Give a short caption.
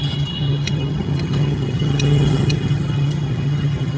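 Street traffic rumbling steadily.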